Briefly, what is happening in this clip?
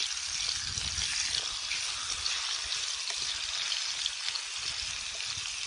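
Food sizzling in a frying pan set on the embers of a wood campfire.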